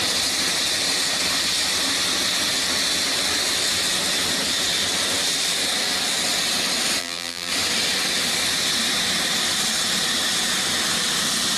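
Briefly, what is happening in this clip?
Hindustan-228 (Dornier 228) twin TPE331 turboprop engines running at taxi power: a steady, loud high-pitched whine over a rushing hiss of propeller and exhaust.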